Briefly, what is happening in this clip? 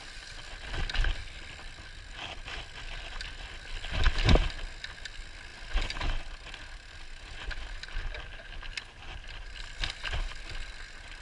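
Mountain bike rolling fast down a dirt singletrack: steady tyre and ride noise, with the bike rattling and knocking over bumps.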